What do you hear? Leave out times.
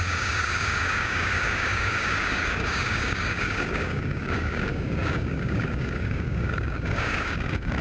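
Wind rushing over a skydiver's helmet camera in freefall, a steady loud roar.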